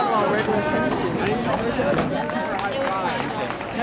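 Several people talking at once: background chatter of spectators and athletes, with no single voice standing out, and faint taps under it.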